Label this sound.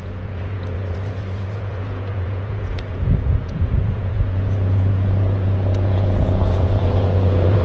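engine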